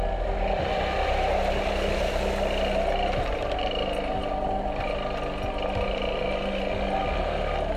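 Yamaha XT250 Serow's air-cooled single-cylinder four-stroke engine running steadily as the bike rides over a rocky gravel trail.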